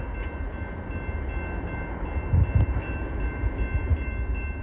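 Distant freight train rumbling as it moves away down the line, with a low rumble and a brief stronger surge a little past halfway, and faint steady high tones above.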